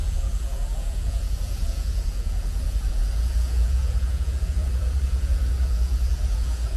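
Wind buffeting the microphone in a steady low rumble, with a faint hiss above it.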